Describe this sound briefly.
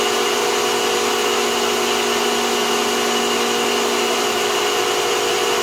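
Amada Togu III automatic punch and die grinder running, its grinding head working on a punch held in the chuck. The machine gives a steady whine of several tones over a hiss.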